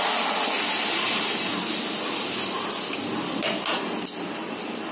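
Milk hissing and sizzling as it is poured into a hot frying pan on a gas burner. The hiss is loudest at first and dies away over a few seconds, with a few light clicks near the end.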